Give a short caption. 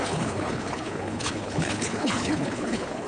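Motor boat running on the water, its outboard engine giving a steady low hum, with wind noise on the microphone.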